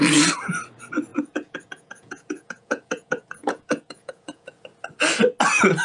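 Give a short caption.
A man laughing hard: a loud burst.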